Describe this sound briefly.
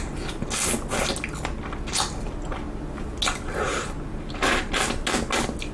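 A person chewing and biting spicy sauced chicken feet, picked up close by the microphone: wet mouth sounds broken by many irregular short, sharp clicks and smacks.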